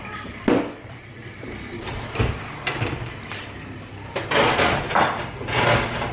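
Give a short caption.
Oven door and a hot baking dish being handled: clicks and knocks as the door is worked and the dish slid out with an oven glove.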